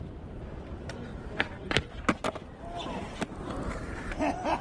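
Skateboard wheels rolling on concrete, with several sharp clacks of boards hitting the ground, the loudest about two seconds in.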